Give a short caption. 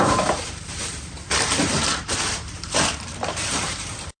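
Plastic grocery bags rustling and crinkling in irregular surges as groceries are handled on a kitchen counter.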